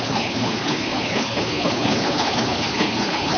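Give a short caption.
CAF Série 7000 electric multiple unit pulling away from the platform, its running noise steady and loud. Its wheels click over the rail joints.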